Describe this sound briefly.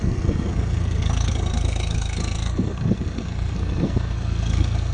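Swaraj 742 XT tractor's three-cylinder diesel engine running steadily under load while it drives a rotavator through dry soil.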